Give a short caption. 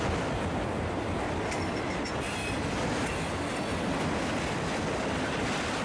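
Long freight train of autorack cars rolling past at steady speed.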